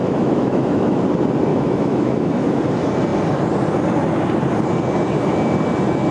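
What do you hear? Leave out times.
Steady roar of a Boeing 737-200's Pratt & Whitney JT8D turbofan engines and airflow, heard inside the cabin during the climb after takeoff.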